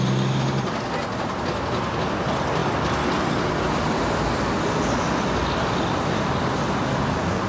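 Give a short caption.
Steady expressway traffic noise: cars and trucks passing on the highway below, with a low engine hum throughout.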